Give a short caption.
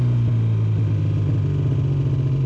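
Two-stroke snowmobile engine running under throttle.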